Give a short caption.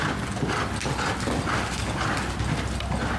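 Hoofbeats of a Quarter Horse mare being ridden on the dirt footing of an indoor arena, falling in a steady, rhythmic clip-clop.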